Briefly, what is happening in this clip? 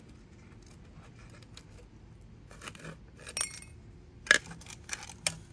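Scattered small metal clinks and taps of hand tools on rusty parts: pliers gripping and working a bolt, tools and small parts set down on concrete, a screwdriver scraping and prying at a rusted metal plate. A few sharper clinks stand out.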